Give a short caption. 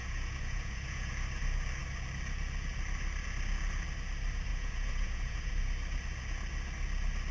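A single-engine light airplane's piston engine and propeller running at low idle while taxiing, heard inside the cabin, with a steady low rumble and shaky buffeting from the headrest-mounted camera.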